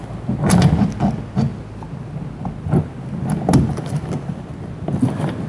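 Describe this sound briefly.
Irregular clicks, knocks and rubbing of plastic and metal parts as a new carburetor is worked by hand onto the rubber intake boot of a Poulan Pro 42cc chainsaw.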